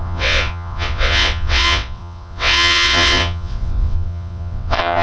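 Fanttik NEX L1 Pro cordless electric screwdriver's motor run in three short bursts, each winding up and dropping away, then held for under a second at a steady whine. Near the end comes a short clatter.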